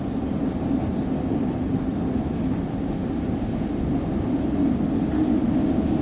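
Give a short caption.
Steady ride noise of a CTA Blue Line rapid-transit train running at speed, heard inside the car: a continuous low rumble from the wheels on the rails and the running gear, swelling and easing a little.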